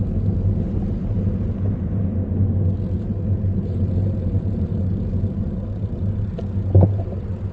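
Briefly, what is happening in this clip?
Steady low rumble of wind and road noise on an action camera's microphone while riding a road bike, slowly fading.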